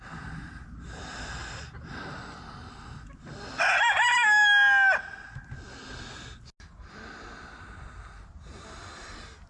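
A rooster crowing once, loud and about a second and a half long, ending on a falling note.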